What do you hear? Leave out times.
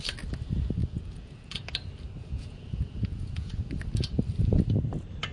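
Metal clinks and taps of a lug wrench and loosened lug nuts being handled, over an uneven low rumble.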